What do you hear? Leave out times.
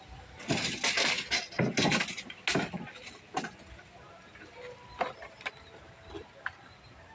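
Clicks and clattering knocks from a steel tape measure and the plywood sheet it lies on, worked with bare feet.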